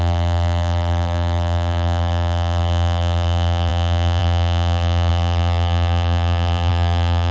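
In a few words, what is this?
tractor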